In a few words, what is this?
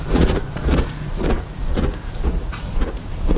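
footsteps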